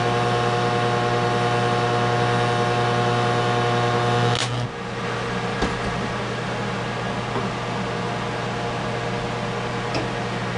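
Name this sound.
welder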